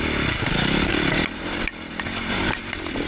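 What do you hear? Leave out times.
KTM dirt bike engine revving up and easing off again and again as it climbs and rides a rough trail, the pitch rising with each burst of throttle. Frequent sharp knocks and clatters from the bike over bumps run through it.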